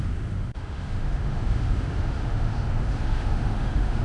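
Steady low rumbling background noise, with a brief dip about a second in.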